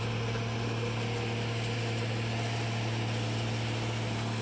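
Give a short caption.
A Shred-All D5600 horizontal belt-feed grinder runs steadily under load, grinding yard waste and brush, with a constant low engine hum. A skid steer loading it runs alongside.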